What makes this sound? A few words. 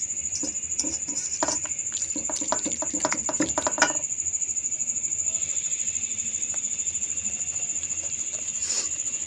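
spoon stirring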